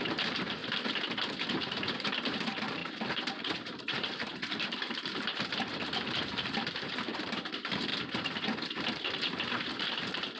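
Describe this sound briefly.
Heavy rain mixed with hail pelting an RV, a dense steady hiss made of countless small hard taps.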